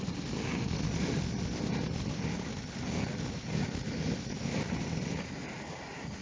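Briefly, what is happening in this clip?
Handheld gas torch burning, its flame held on wood chunks and chips in a smoker's fire box to light them.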